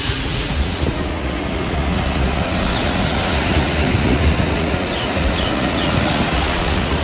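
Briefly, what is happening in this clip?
Heavy rain and cars wading through a flooded road: a steady rush of water and tyre spray with a low vehicle rumble underneath.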